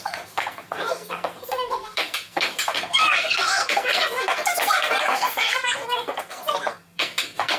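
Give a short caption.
Ping-pong rally: the celluloid ball clicking sharply off paddles and the table many times.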